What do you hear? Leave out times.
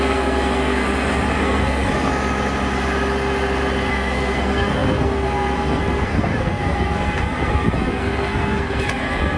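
Case IH Maxxum 140 tractor's six-cylinder diesel engine running steadily under load while pulling a drag harrow.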